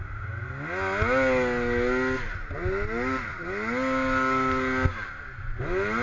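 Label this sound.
snowmobile engine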